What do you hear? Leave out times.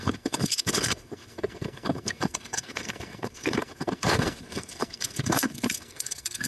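Metal hand tools clinking and clattering irregularly as they are picked up and packed into a fabric tool bag.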